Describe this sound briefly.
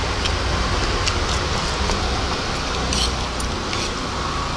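Close-up eating noises from a person eating spicy instant noodles.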